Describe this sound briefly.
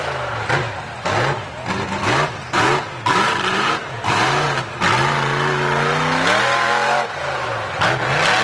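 Mega truck engine revving hard under load as the truck runs through a mud bog pit, its pitch climbing and falling over and over with the throttle.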